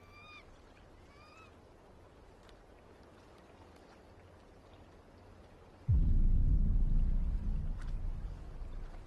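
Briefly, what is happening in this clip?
A bird calling outdoors.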